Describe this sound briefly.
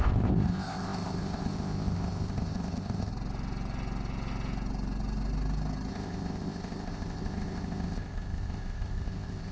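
Nissan Navara's 2.5-litre turbo-diesel engine starting and idling, heard at the tailpipe of a 3-inch straight-through exhaust with an aftermarket muffler newly fitted.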